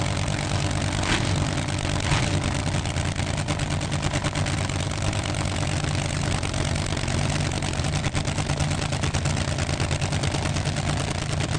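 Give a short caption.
Supercharged, nitro-burning front-engine dragster engines idling at a cacklefest: a loud, steady, crackling idle over a deep drone.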